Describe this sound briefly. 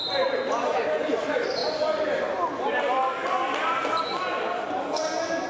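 Basketball bouncing on a hardwood gym floor, with people talking throughout and everything echoing in a large gym.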